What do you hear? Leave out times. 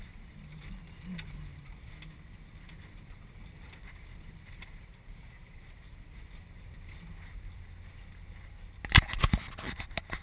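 A 4x4's engine running low and steady, heard from inside the cabin as the car wades through a river ford.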